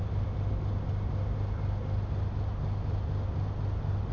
Limburg Süd, ICE Bahnhof / station - Bahnsteigende / platform end, ICE3 high speed train passing
am Ende des Bahnsteigs, Atmo, Klimaanlage eines Gebäudes in der Nähe
Der Bahnhof ist viergleisig ausgebaut. Die beiden mittleren Gleise dienen als Durchfahrtsgleise und sind in fester Fahrbahn ausgeführt. Durchfahrende ICE können den Bahnhof darauf ohne Geschwindigkeitsverminderung mit bis zu 300 km/h passieren, während haltende Züge über Weichen die beiden Außenbahnsteige mit 100 km/h anfahren. Eine Brücke, die von beiden Bahnsteigen mit je einer Treppe und einem Aufzug erreicht werden kann, überspannt die Gleisanlage und ermöglicht den Zugang zu Gleis 4 (Züge Richtung Köln).
platform end, ambient, aircon of a nearby building
The station is served by regular InterCityExpress services. Due to Limburg's relatively small size, passenger traffic is rather low, although commuters to Frankfurt am Main value the fast connections. Some 2,500 people use the station daily.